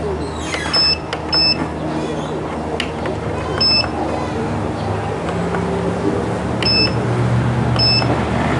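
Turnigy 9X radio transmitter beeping as its menu keys are pressed: six short, high key beeps at uneven spacing.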